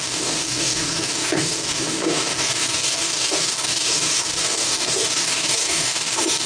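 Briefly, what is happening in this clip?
Potatoes and carrots sizzling in butter in a pan while being stirred with a wooden spatula, with a few sharp knocks.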